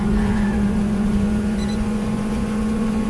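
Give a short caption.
2014 Suzuki Swift Sport's 1.6-litre four-cylinder engine with aftermarket headers and cat-back exhaust, pulling hard at a steady pitch that climbs slightly, heard from inside the cabin with road and wind noise.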